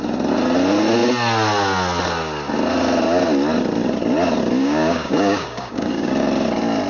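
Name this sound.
dirt bike engine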